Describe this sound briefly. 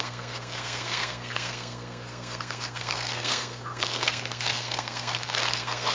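Crumpled newspaper packing in a cardboard shipping box rustling and crinkling in irregular bursts as it is rummaged through.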